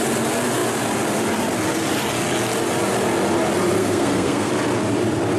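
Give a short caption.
A pack of dirt late model race cars with GM 602 crate small-block V8 engines running laps around a dirt oval, a loud, continuous engine roar that rises and falls as the cars pass by.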